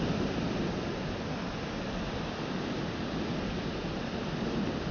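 Steady wind and surf noise, an even low rumble with no distinct events.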